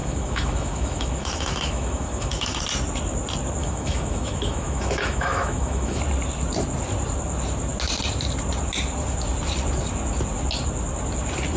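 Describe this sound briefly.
Small plastic toy kitchen pieces, play dishes, pots, cups and toy food, tapped and clicked into place on a plastic toy kitchen set: scattered light clicks and knocks, some in quick little clusters. A faint steady high whine lies underneath.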